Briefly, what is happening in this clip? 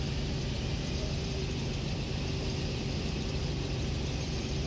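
Helicopter engine and rotor running steadily in cruise, heard from inside the cabin as a loud, even low hum with a hiss over it.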